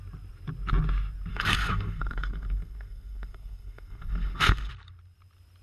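Wind buffeting the microphone: a heavy, uneven rumble with gusts, including two sharp rushes of hiss, that dies down about five seconds in.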